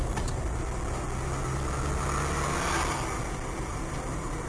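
Steady road and engine noise of a moving car, a low rumble under a hiss that swells briefly about three seconds in.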